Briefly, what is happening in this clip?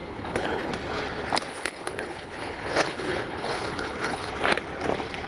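Footsteps crunching through brush and loose rock, with scattered clicks and knocks.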